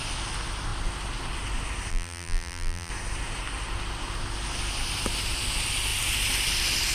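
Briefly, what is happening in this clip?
Steady rushing of a small waterfall pouring down a rock face, over a low wind rumble on the microphone.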